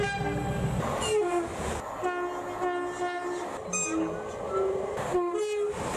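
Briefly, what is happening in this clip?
Two-tone train horns sounded as a long run of short high and low blasts, played like a tune of many notes.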